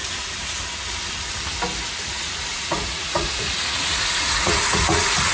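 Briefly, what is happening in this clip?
Fried rice with sausage sizzling in a pan while it is stirred.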